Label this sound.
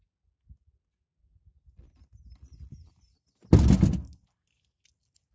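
seat lid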